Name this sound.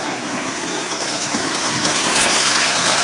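model train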